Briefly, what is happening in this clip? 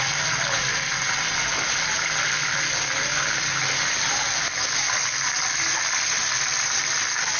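Marinated chicken pieces frying in hot oil in a karahi, a steady sizzle.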